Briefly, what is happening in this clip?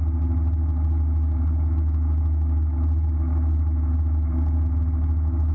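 A fishing boat's engine idling: a steady, unchanging low drone.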